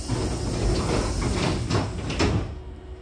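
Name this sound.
train door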